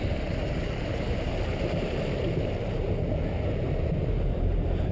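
Steady rushing and gurgling of aerated water draining from a fish-stocking truck's tank, over a low steady hum from the tank's air pump, which is kept running.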